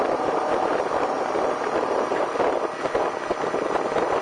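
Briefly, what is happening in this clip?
Yamaha Kodiak 450 ATV's single-cylinder four-stroke engine running steadily while the quad rides along a gravel trail, with the noise of the ride mixed in.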